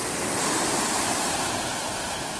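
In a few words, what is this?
ocean waves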